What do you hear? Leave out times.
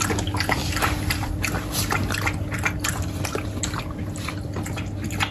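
A puppy eating from a small bowl hooked onto the crate wire: faint, irregular chewing and biting with many small clicks.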